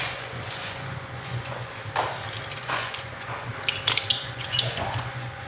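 Scattered light clicks and clinks of steel screwdrivers being handled, picked up and set down, with a few sharper ticks around the middle.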